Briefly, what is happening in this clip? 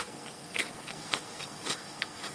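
Crunching and chewing of crisp raw cucumber.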